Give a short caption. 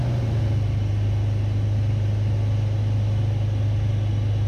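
FK14 Polaris light aircraft's engine and propeller heard from inside the cockpit, a loud, steady low drone that shifts in pitch a few times.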